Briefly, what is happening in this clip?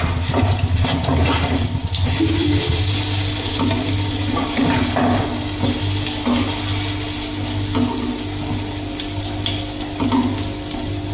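Hot oil sizzling in an aluminium kadai as chana dal pakoras are dropped in and turned, with a few sharp knocks of a spoon against the pan.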